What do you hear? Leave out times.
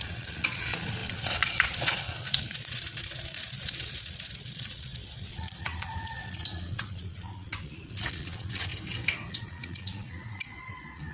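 Hot oil sizzling as breaded tuna pies deep-fry: a steady hiss that slowly fades.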